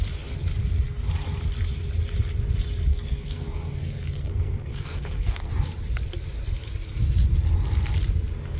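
Water trickling from a plastic watering can's spout onto straw mulch, with a few light taps and a low rumble underneath.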